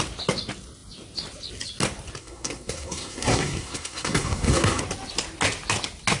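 Inline skates on concrete: a series of sharp knocks and clicks from the wheels and boots, with stretches of rolling and scraping between them.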